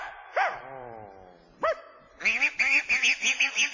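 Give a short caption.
Dog yelps and barks voiced for a hand-shadow dog.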